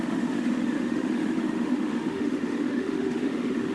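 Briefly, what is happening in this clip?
K'nex electric motor driving the plastic gear train of a K'nex robot arm, a steady whirring hum as the arm joint runs through its programmed moves.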